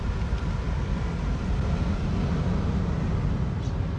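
Steady, low road and wind noise inside the cabin of an electric Tesla travelling at speed, with no engine note.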